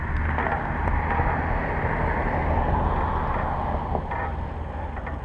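A car passing on a nearby road: tyre noise swelling to a peak about halfway through and fading away, over a steady low rumble.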